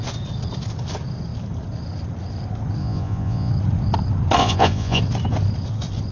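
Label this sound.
kitchenware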